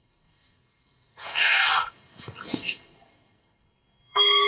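A short rush of noise about one and a half seconds in, then near the end a brass singing bowl is struck once and rings on steadily with several clear overtones, marking the end of the pose.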